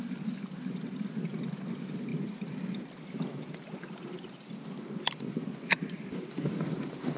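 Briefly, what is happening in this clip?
Fishing handling noise from a baitcasting rod and reel.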